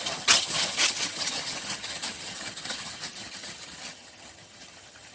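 Dogs' paws rustling and crackling through dry fallen leaves as they run, a quick scatter of crunching steps that thins out and fades as the dogs move off.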